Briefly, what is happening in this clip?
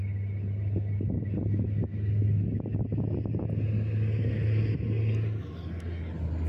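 A motor engine running steadily.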